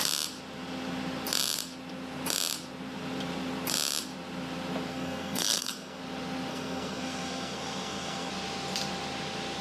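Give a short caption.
MIG welder tack-welding thin sheet steel.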